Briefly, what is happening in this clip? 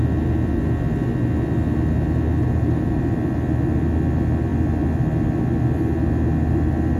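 Steady jet engine and airflow noise in the cabin of a Boeing 737 in flight, the CFM56-7B turbofans running with a constant low hum and a few steady tones over a rush of air.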